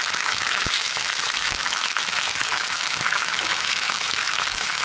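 Vegetable stock sizzling steadily in a hot non-stick pan as boiled peas, carrots and beans are added and stirred in with a plastic spatula, with a few faint clicks through the crackle.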